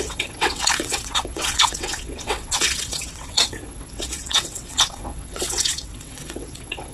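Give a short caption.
Close-miked chewing and small wet mouth clicks of a person eating black bean noodles.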